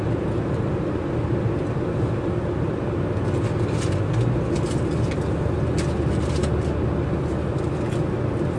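Steady low drone of an idling truck engine and its air conditioning, heard from inside the cab. A few light clicks come around the middle.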